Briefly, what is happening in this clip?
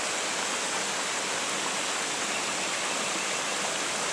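A small river pouring over a low weir and across rock shelves, making a steady rushing of falling and flowing water with no breaks.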